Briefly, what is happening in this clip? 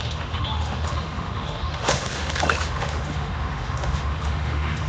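Water splashing in short bursts as a hooked bass thrashes at the surface while being reeled in, over a steady low rumble.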